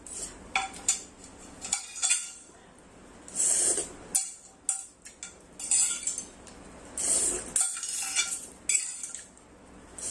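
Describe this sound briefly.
Metal fork clinking and scraping on a ceramic plate as noodles are picked up and eaten, in many short irregular clinks, with a few longer hissing sounds in between.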